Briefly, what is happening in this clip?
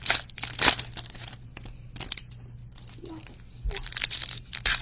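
Foil trading-card pack wrappers being torn open and crinkled in hand, in three short crackly bouts.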